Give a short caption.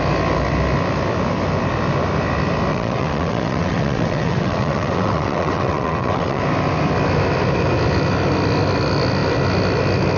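12,000 BTU window air conditioner running just after start-up, its compressor humming under the steady whoosh of the fan with a few faint whines.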